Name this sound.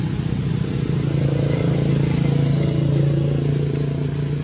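engine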